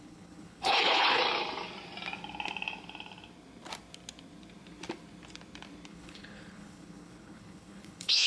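Lightsaber prop sound board (Plecter Labs Nano Biscotte V4) through its small speaker: a short beep, then a loud whoosh about half a second in that fades over about two seconds, followed by faint clicks. A second loud whoosh starts suddenly about a second before the end, as the NeoPixel blade lights up in its new colour, green.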